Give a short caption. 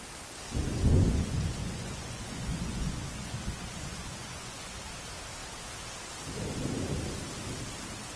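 Heavy rain falling steadily through a thunderstorm.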